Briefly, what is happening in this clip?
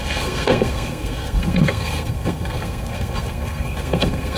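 Plastic interior trim clips snapping home and a rubber door seal rubbing as the side trim and weatherstrip along the door opening of a Hyundai Santa Fe are pressed back into place by hand. Several sharp clicks.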